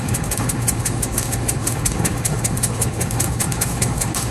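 Jar of dried crushed bay leaves shaken over a pot, the flakes rattling out in a rapid run of light ticks, about six a second.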